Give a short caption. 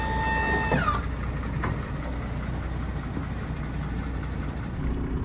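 MAN TGM 18.250 six-cylinder diesel idling steadily throughout.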